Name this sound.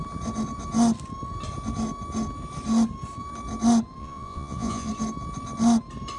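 dishwasher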